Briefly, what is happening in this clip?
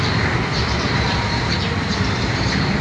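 Steady loud noise, heaviest at the low end, with brief faint chirps over it.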